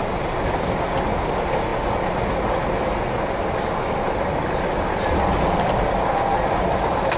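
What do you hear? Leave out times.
Steady road and engine rumble inside a semi truck's cab.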